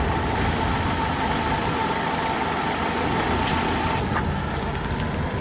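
Motor vehicle engine running steadily at idle, with street noise around it; a short sharp click about four seconds in.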